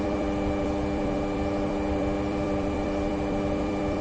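A steady low hum made of several even tones, held at a low level with no change: background room hum.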